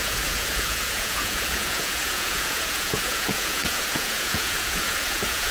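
Steady rushing hiss of a waterfall and its stream. From about halfway through, footsteps knock on the stone steps, a few sharp steps roughly a third of a second apart.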